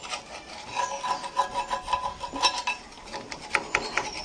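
A hand tool scraping flaking old paint off a steel tractor bumper plate in short, quick, rasping strokes, with a brief pause about three seconds in and a few sharper scrapes after it. The layered white and blue paint is peeling away from the metal.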